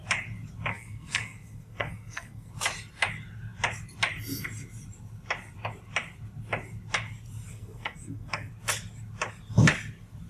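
Chalk tapping and scratching on a blackboard as formulas are written: a run of short, irregular clicks, with one louder knock about nine and a half seconds in, over a low steady hum.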